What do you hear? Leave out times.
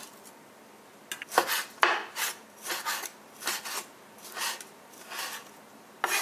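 Cleaver chopping garlic on a bamboo cutting board.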